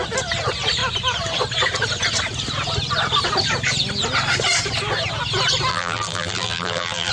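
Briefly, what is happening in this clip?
A large flock of chickens clucking continuously as they crowd round and eat from a feed basin, many birds calling over one another.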